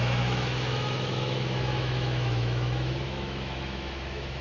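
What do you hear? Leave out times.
Mahindra Oja 3140 tractor's 40 hp diesel engine running steadily while pulling a tine cultivator through the soil.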